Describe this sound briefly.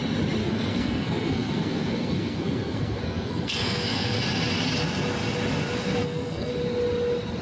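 Frecciabianca passenger train pulling slowly into the station alongside the platform, its wheels rumbling steadily as the locomotive and coaches roll past, with thin squealing tones from the wheels and brakes as it slows to a stop.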